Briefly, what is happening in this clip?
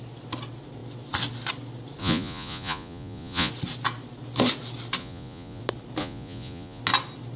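Kitchen knife cutting squeezed-out crown daisy on a cutting board: scattered sharp knocks at irregular spacing, over a steady low hum.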